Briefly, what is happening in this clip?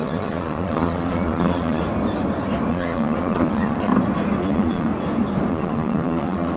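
Narrow-gauge wooden passenger coaches rolling past at low speed, their wheels rumbling steadily and clicking over the rail joints, with a few brief wheel squeals.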